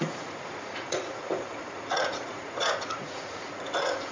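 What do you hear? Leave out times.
Tailor's scissors snipping through fabric.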